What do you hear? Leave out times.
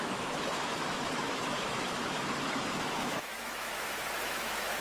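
Small mountain brook running: a steady rush of flowing water.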